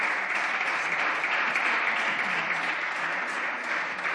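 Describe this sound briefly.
Deputies applauding.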